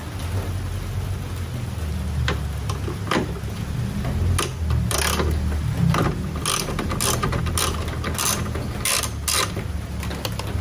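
Hand ratchet on a socket extension clicking in short, irregular runs as it turns a bolt. The clicks start about two and a half seconds in and stop shortly before the end.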